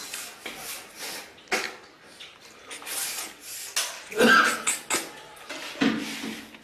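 Irregular wet slurping and sucking noises of cooked snails being eaten out of their shells, in short separate bursts, the loudest a little past the middle.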